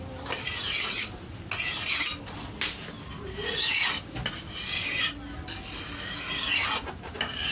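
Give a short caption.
A steel knife blade, forged from a tractor plough disc, is being sharpened on a whetstone, with a gritty scraping of metal on stone.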